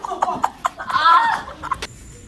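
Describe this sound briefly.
People laughing and shrieking.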